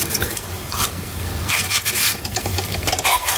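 Irregular rubbing and scraping handling noise, in uneven bursts, loudest about halfway through and near the end.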